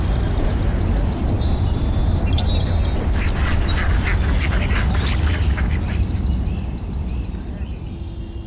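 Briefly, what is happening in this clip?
Outdoor nature ambience.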